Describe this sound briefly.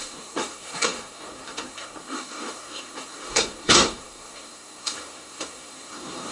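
Scattered soft knocks and footfalls.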